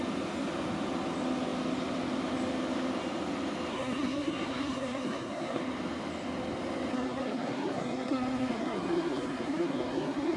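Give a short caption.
Diesel engine of a Doosan DX300LC crawler excavator running steadily under load while it digs sand and loads an articulated dump truck: a constant engine hum with tones that swell and fade as the machine works.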